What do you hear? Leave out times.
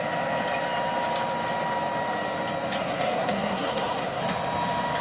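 Case IH Steiger 420 four-wheel-drive tractor pulling a 16-row Kinze 3660 corn planter, the engine running under load with the planter clattering and a steady high whine over it.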